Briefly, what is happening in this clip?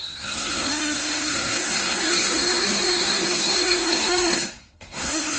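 Power drill boring pilot holes for screws.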